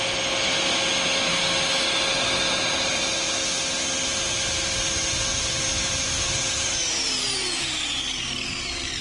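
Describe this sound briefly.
Hand-held electric angle grinder switched on, spinning up to a steady high whine, with a coarser grinding hiss while a plastic tile-edge trim piece is held against the disc to profile its edge to a point.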